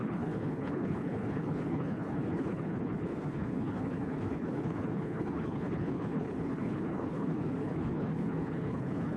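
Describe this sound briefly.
Steady jet cabin noise inside an Airbus A320-200 in flight: a constant low rushing hum of engines and airflow, unchanging throughout.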